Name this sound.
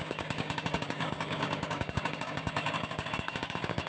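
moped engine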